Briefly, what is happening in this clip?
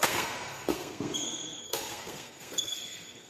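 Badminton rally.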